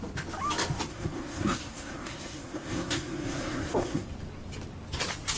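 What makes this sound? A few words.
kitten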